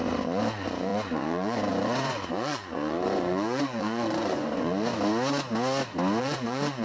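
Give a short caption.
2002 Honda CR125's single-cylinder two-stroke engine revving hard and dropping off over and over as the dirt bike is ridden along a rough trail.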